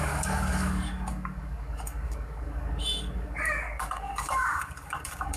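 Small screwdriver and plastic headset earcup housing clicking and scraping together as the headset is screwed back together: scattered light clicks, with a couple of brief squeaks about three and a half to four and a half seconds in.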